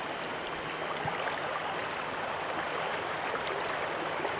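Shallow river water running over stones, a steady rushing; it cuts off abruptly near the end.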